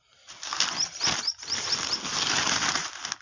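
A thump, then a loud, rough rustling noise for most of the clip. Over it a small bird chirps about six quick notes in a row.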